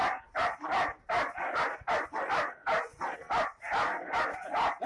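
Belgian Malinois barking aggressively in rapid, repeated barks, about three a second, in guard barking at an intruder at the fence.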